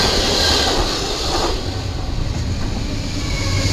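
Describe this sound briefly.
Diesel-hauled freight train passing at speed close by, a steady rush of wheels on rail over a low engine rumble.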